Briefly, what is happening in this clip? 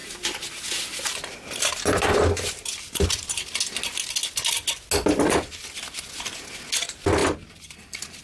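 Work on a handmade knife: a few loud knocks and irregular scraping.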